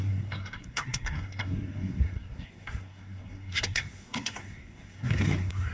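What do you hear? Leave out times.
Irregular metallic clicks and clinks of a hand tool on the belt tensioner's mounting bolt as it is tightened.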